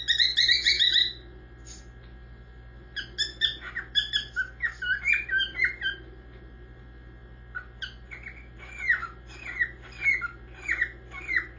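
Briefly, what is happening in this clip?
Grey cockatiel calling.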